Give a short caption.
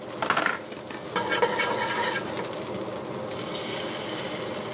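Egg-white omelette on bread sizzling steadily in a nonstick frying pan.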